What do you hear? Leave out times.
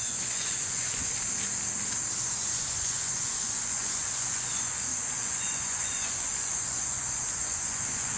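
A steady, high-pitched chorus of insects trilling without a break, with short high chirps coming and going.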